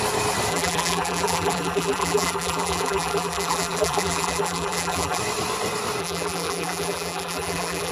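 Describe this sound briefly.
Wire harness braiding machine running.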